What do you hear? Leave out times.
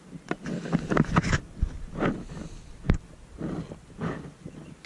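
Choppy lake water slapping against a small boat's hull and wind buffeting the microphone in uneven gusts.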